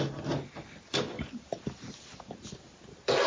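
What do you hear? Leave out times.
Close clicks and crinkly rustling.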